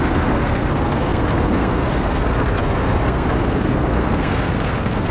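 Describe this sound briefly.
Jawa motorcycle ridden along a road: a steady, deep rush of wind and engine noise that holds an even level.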